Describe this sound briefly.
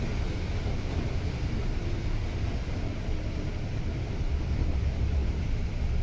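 Volvo B9TL double-decker bus on the move.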